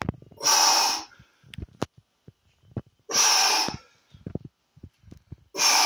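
A man's forceful exhalations, three sharp breaths about two and a half seconds apart, in time with his repetitions of a resistance-band squat. Small knocks and rustles come between the breaths.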